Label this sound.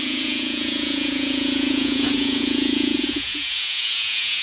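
air lift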